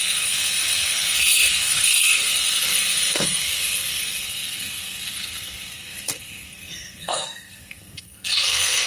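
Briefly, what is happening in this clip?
Clear plastic bag rustling and crinkling as a new plastic timing chain guide is unwrapped and handled.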